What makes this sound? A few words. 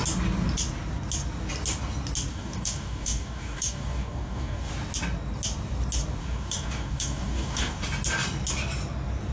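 kitchen utensil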